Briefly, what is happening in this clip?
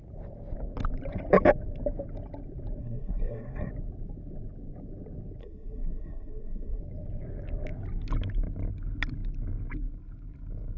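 Sea water splashing and rushing around a windsurf board, over a low steady rumble of wind on the microphone.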